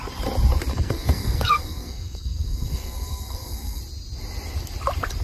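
Low rumbling and irregular knocks of handling on a fishing kayak as a small traíra is lowered by hand into the water for release, with a short falling squeak about one and a half seconds in.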